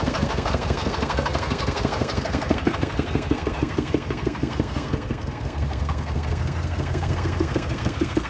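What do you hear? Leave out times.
Single-cylinder diesel engine of a homemade three-wheeled công nông tipper truck running hard with a steady, rapid chugging rhythm while the truck tips and drives its load of soil.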